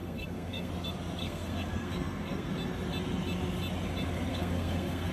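Kubota DC-105X combine harvester running steadily with a deep engine hum. Over it is a light, high ticking that repeats about three times a second.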